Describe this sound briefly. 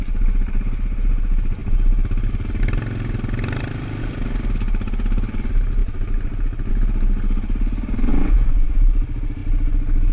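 Suzuki LT-Z400 quad's single-cylinder four-stroke engine running at varying throttle while riding a trail.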